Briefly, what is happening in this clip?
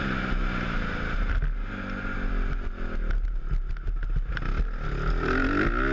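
Honda CRF150 dirt bike's four-stroke single-cylinder engine revving hard, its pitch climbing and falling again and again as the rider opens and closes the throttle through the gears, over a steady low rumble.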